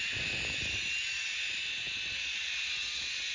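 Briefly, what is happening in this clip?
Zip-line trolley pulleys running along the steel cable: a steady high whine over a loud hiss.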